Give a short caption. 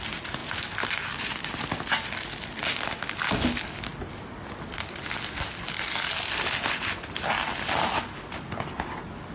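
Plastic mailer packaging crinkling and rustling as it is handled and unwrapped, with irregular crackles and a few sharper rips.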